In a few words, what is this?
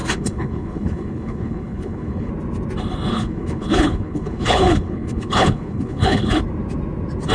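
serger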